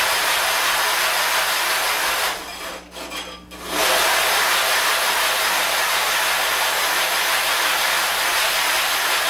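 Sharpening stone being scrubbed back and forth over dry loose abrasive grit on a glass plate, a continuous gritty scraping that pauses briefly about three seconds in. This is the stone being dressed flat.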